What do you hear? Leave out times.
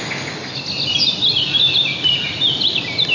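Songbirds singing.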